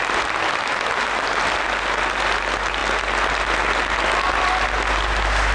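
Audience applauding, a dense, steady clapping that swells about three and a half seconds in.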